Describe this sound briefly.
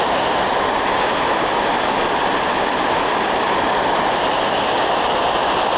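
Steady rushing of river water pouring over a dam spillway and churning in the river below it, an even roar with no breaks.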